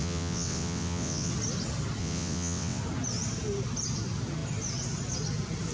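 A small bird calling, a short high note repeated about every three-quarters of a second, over a steady low outdoor rumble.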